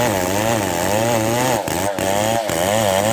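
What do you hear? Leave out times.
Stihl 070 two-stroke chainsaw running at full throttle under load, ripping lengthwise along a log. The engine note wavers rapidly up and down as the chain bites into the wood.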